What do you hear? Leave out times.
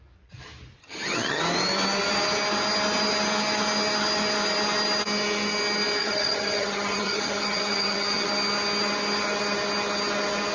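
Small right-angle die grinder with an abrasive disc spinning up and running at a steady high whine while it dresses the steel face of a ball-peen hammer.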